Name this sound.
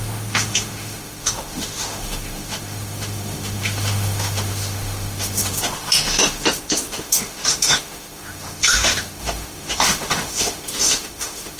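utensils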